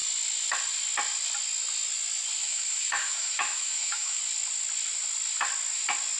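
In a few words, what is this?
insects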